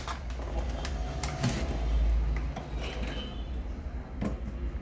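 Light clicks and clatter of small hard objects being handled on a workbench, with a dull low thump about two seconds in.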